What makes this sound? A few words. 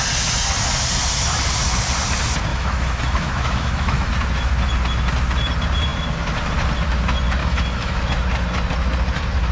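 steam train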